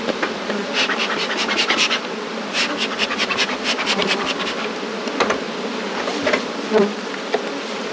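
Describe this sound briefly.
Honey bees buzzing around opened hives in a steady hum, with scattered knocks, clicks and scrapes of wooden hive boxes and lids being handled.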